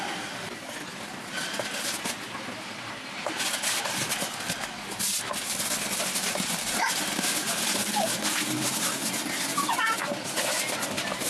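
Wooden rolling pin rolling brioche dough out on a floured bamboo cutting board: soft rolling and rubbing with small knocks of the pin on the board. A few short high squeaks come in about halfway through.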